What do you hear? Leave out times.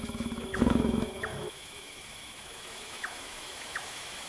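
Leopards growling low in short, repeated rumbles over the steady buzz of a bee.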